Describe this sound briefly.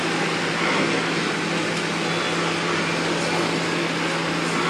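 Construction-site machinery running steadily: a constant low hum under an even din of machine noise.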